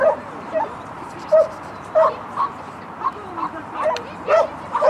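Shetland sheepdog barking in short, high-pitched yips, about a dozen at uneven intervals, loudest near the end.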